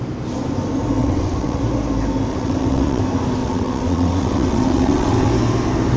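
Moscow monorail train approaching the station: a low electric hum and rumble that grows louder from about half a second in.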